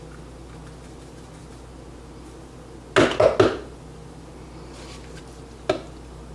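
Three quick, loud, sharp knocks close together about three seconds in, then a single lighter knock a couple of seconds later, over an otherwise quiet background.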